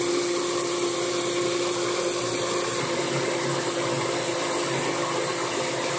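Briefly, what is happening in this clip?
Small bullet-style personal blender blending boiled sweet potato with milk. A few clicks come as the cup is pressed onto the base.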